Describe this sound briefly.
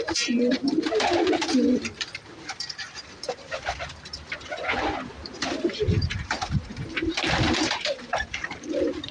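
Pigeons cooing.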